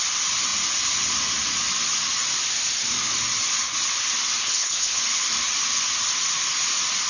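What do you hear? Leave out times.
Airless paint sprayer hissing steadily as it sprays a mist coat.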